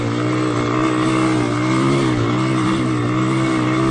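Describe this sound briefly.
Motor vehicle engines revving up and down at an off-road event.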